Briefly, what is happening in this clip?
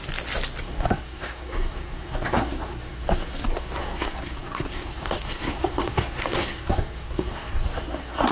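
Panini Mosaic football card boxes and foil packs being torn open by hand: cardboard tearing and pack wrappers crinkling, in irregular rustles and sharp snaps.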